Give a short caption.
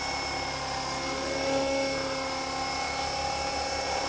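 Electric Align T-REX 450 radio-controlled helicopter hovering, with the steady high whine of its motor, gears and spinning rotor.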